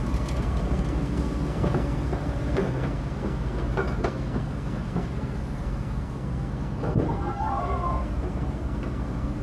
Berlin: Vermessungspunkt Maybachufer / Bürknerstraße - Klangvermessung Kreuzkölln ::: 20.09.2013 ::: 13:22